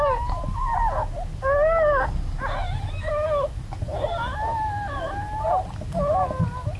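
Newborn springer spaniel puppies crying: a run of short, high cries that rise and fall in pitch, like mewing.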